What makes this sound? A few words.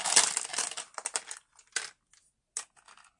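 beads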